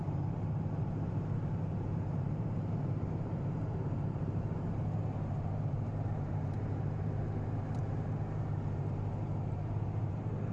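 Steady drone of a Cummins diesel engine with road noise, heard from inside the cab of a Ford pickup while driving at an even speed.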